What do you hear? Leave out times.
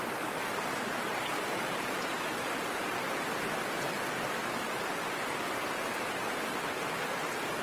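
Small rocky creek flowing.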